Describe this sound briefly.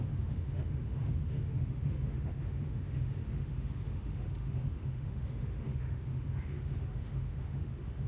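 Steady low rumble of a passenger train heard from inside the carriage, with indistinct voices in the background.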